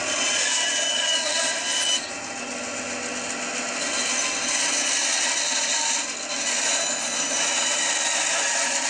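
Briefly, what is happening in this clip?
Bench bandsaw running and cutting through a wooden lure blank along a traced outline, a steady saw noise with held whining tones.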